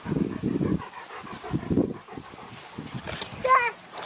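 A large white dog panting close by in uneven huffs, with a short high-pitched cry near the end.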